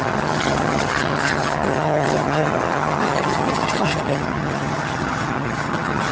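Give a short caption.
Indistinct chatter of several people talking at once, mixed with occasional sharp clicks and scrapes of hand trowels working wet concrete.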